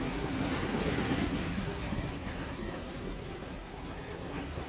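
Freight train of autorack cars rolling steadily past close by: steel wheels rumbling on the rails, with light clacking. It swells a little about a second in.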